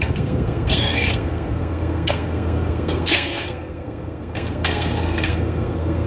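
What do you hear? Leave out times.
Top panel being taken off an outdoor AC condensing unit: irregular clicks, rattles and sheet-metal clatter from screws being backed out and the panel handled, over a steady low hum.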